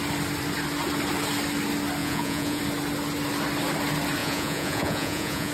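Swimming-pool water splashing and sloshing as people wade and one swims under the surface, over a steady low hum. A single sharp slap about five seconds in.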